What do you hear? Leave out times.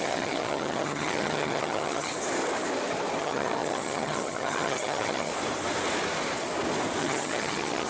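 Autorack freight cars rolling past close by: a loud, steady noise of steel wheels on the rails, with a high squeal that comes and goes.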